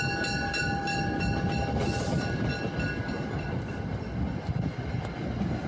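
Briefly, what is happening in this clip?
Railroad cars rolling past with a steady rumble and clatter of wheels on rail.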